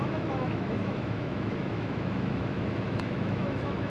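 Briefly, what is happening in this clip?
Steady drone of a bus engine and road noise, heard from inside the moving bus, with voices in the background.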